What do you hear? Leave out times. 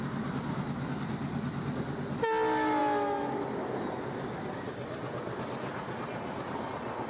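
Twin ALCo diesel locomotives passing close with engines running.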